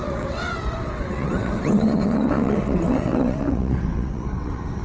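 Traxxas XRT RC monster truck's brushless electric motor whining, its pitch rising and falling with the throttle, with a louder rush of tyres on sand and grass about two seconds in. The sound fades as the truck drives off into the distance.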